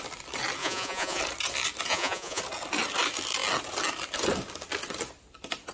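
Latex twisting balloons being handled and bound into a bouquet, rubbing and rustling against each other with irregular small clicks. Scissors cut the balloon tail near the end.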